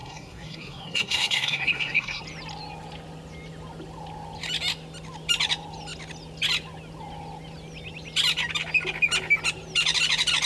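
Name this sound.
oxpecker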